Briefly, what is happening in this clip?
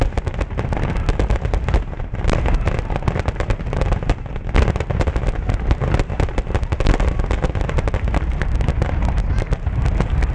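Finale barrage of aerial display fireworks: shells bursting in rapid, overlapping booms that run together into a near-continuous rumble.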